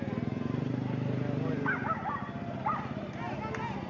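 Single-cylinder rally motorcycle engine idling with regular low pulses. It rises to a steadier, stronger run for about a second, starting under a second in.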